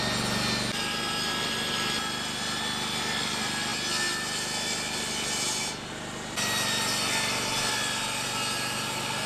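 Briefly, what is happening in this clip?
Power saw running and cutting plywood in long continuous runs, with three short pauses.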